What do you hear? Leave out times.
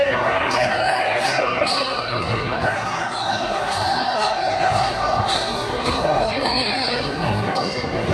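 Basketball being dribbled on a hardwood gym floor, with many short bounces, over steady talk and calls from players and spectators, all echoing in a large hall.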